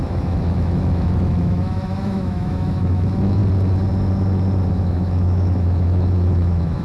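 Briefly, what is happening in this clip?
Camera drone's electric motors and propellers humming, heard from the aircraft's own camera. The pitch wavers up and down as the motor speeds change.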